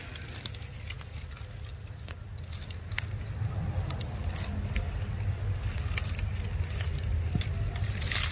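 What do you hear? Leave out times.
Footsteps crunching through dry leaf litter on the forest floor.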